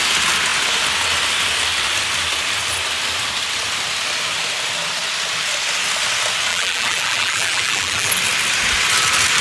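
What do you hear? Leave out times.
HO-scale model train, a Piko Rh 1216 'Taurus' electric locomotive pulling Railjet coaches, rolling on the track: a steady rattling hiss of wheels on rails that swells a little as the train passes close.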